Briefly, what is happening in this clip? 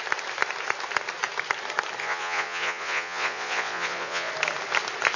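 Audience clapping: many hands clapping together at once, dense and sustained.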